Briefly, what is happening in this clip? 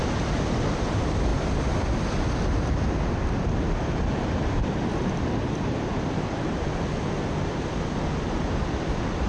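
Ocean surf breaking and washing up a sandy beach in a steady hiss, with wind gusting on the microphone.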